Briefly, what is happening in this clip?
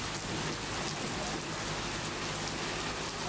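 Rain falling steadily on a wet street, an even loud hiss with a faint steady low hum beneath it.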